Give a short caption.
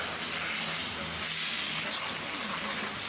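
Water spraying from a hose onto an alloy wheel and tyre, rinsing off the baking soda and lemon juice cleaner.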